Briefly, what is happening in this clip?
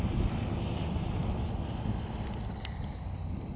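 Wind buffeting an action camera's microphone: a steady, low rumbling rush.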